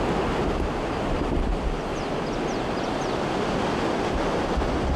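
Ocean surf breaking and washing up on a sandy beach, a steady rushing noise, with wind rumbling on the microphone. A few faint, high, falling chirps about two to three seconds in.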